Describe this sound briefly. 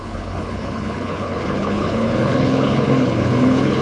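Heavy diesel earthmoving machinery working: a steady low engine rumble.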